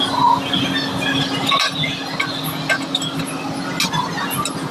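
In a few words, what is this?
shelf bracket screws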